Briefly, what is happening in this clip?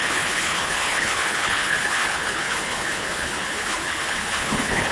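Ice fountain sparklers burning with a steady hiss of spraying sparks.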